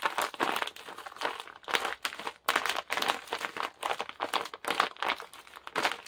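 Crispy French fried onions being crushed by hand inside a small plastic bag: the bag crinkles and the onions crunch in quick, irregular crackles as they are squeezed into crumbs.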